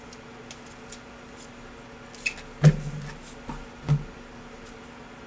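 A click, then three short knocks about halfway through, the first the loudest: small objects set down or handled on a table. A steady low hum runs underneath.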